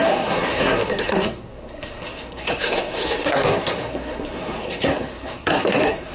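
Cardboard shipping box being pulled open by hand: the cardboard and packing tape rustling and scraping, with several short sharp rips as the flaps come apart.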